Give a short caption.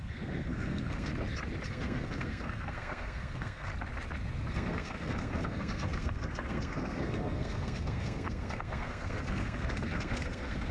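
Enduro mountain bike ridden fast down a dirt trail: wind buffeting the microphone over the rush of knobby tyres, with many small rattles and knocks from the bike over rough ground.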